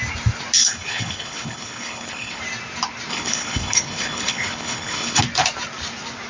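Scattered small clicks and light knocks of makeup tools and products being picked up and set down, the sharpest about a second in and two more close together about five and a half seconds in.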